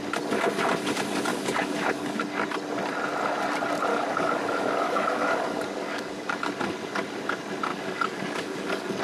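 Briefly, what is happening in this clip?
An electric limited-express train running on the rails, its sound sped up and pitched high. Stretches of rapid clattering from the wheels over the track alternate with a steady whine.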